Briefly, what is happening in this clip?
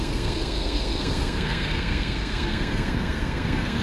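Speedboat engine running steadily under way, a constant low drone with a slight drift in pitch, mixed with wind and water rushing past.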